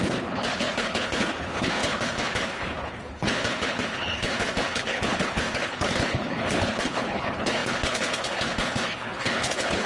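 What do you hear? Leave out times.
Heavy gunfire from blank-firing rifles and machine guns.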